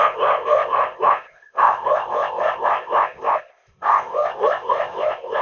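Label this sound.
dog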